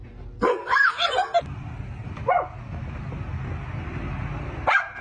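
Dog barking: a quick cluster of short barks about a second in, a single bark around two and a half seconds, and another near the end, over a steady low background hum.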